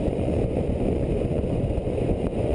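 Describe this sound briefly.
Toyota Celica GT-Four ST205 driving, heard from a camera mounted on its roof: a steady, heavy rumble of wind and road noise.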